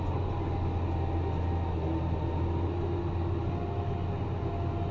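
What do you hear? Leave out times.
Tractor engine running steadily under load while pulling a ripper through the ground. The engine note shifts a couple of times.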